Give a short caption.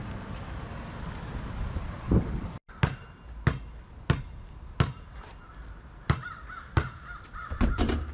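Steady outdoor traffic rumble.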